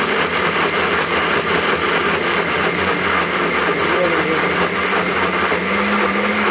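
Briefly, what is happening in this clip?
NutriBullet personal blender running steadily, churning a thick mix of soaked sea moss and a little water.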